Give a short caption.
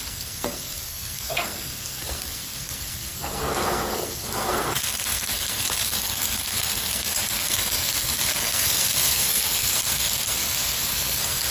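Broccoli and asparagus sizzling on a Blackstone propane flat-top griddle.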